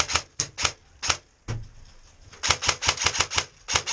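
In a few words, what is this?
airsoft gun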